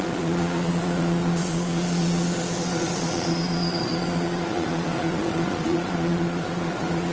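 Keihan electric train running at a station with a steady low hum. A short hiss comes about one and a half seconds in, then a high whine that falls in pitch over about two seconds.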